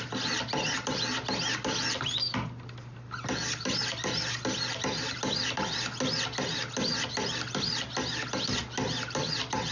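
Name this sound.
knife sharpener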